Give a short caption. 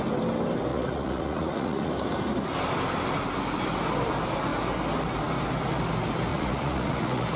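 Coach bus engine running as the bus drives by, over steady road traffic noise.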